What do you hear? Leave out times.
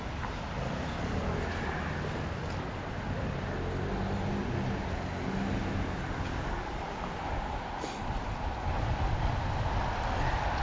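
City street traffic and road noise heard from a moving bicycle, with a heavy low rumble.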